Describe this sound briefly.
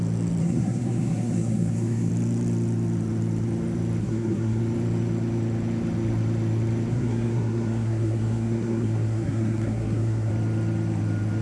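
Ferrari P4 race car's engine idling steadily while the car is slowly maneuvered at walking pace.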